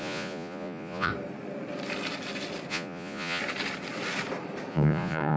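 Raw chicken breast fillets being handled in a bowl: a couple of light knocks, then wet squishing of the meat near the end as a hand presses and moves the fillets.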